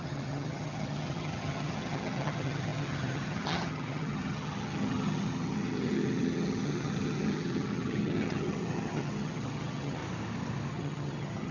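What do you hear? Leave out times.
Heavy truck hauling a crane boom on a low-loader drives past.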